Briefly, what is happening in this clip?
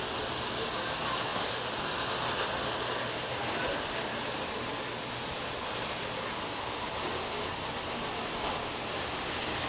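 Standard-gauge electric model train running steadily on three-rail track, a continuous rolling noise of wheels and motor.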